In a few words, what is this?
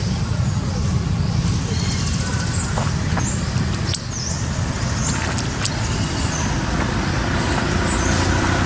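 motor vehicle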